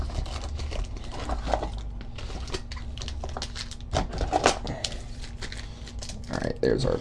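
Foil Pokémon booster packs and plastic packaging crinkling and rustling as they are handled and lifted out of a cardboard box, with irregular light clicks and taps.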